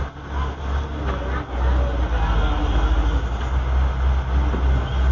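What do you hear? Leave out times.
A vehicle engine idling: a steady low rumble that runs without a break.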